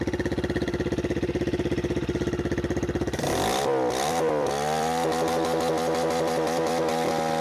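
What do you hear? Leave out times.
Gladiator 200cc GP-2 motorcycle engine heard at its under-seat exhaust: idling.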